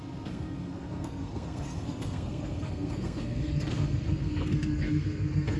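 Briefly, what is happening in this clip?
Small diesel switcher locomotive's engine running as it moves past close by with a low rumble.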